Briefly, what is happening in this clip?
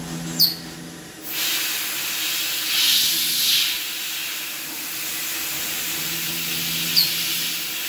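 Home-built CNC router running a 6.8 mm twist drill through plywood hole by hole.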